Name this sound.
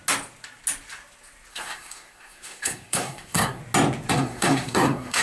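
knocking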